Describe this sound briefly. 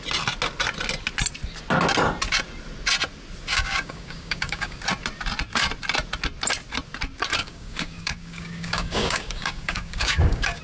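Irregular clicking and clattering of small metal parts being handled during sheet-metal vent work, with a few louder knocks.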